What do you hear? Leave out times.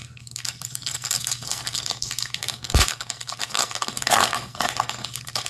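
A foil trading-card pack being torn open and crinkled by hand.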